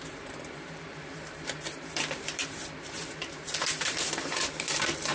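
A folded paper instruction sheet being handled and opened out: crisp crackles and clicks of paper, a few at first and then a dense run a little past the middle.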